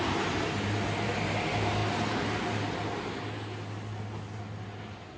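JR Shikoku 2700 series diesel limited-express train passing and moving away, its engines droning low and fading steadily. A level-crossing warning bell rings faintly over it.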